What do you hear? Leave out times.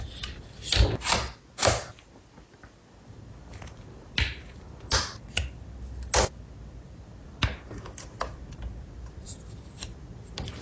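Handling noise of a camera gimbal rig being fitted with accessories: scattered sharp clicks, snaps and light knocks of metal and plastic parts being clamped and tightened, with short gaps of silence between.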